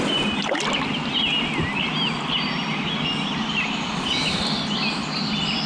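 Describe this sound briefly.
Birds chirping and warbling continuously over a faint steady hum.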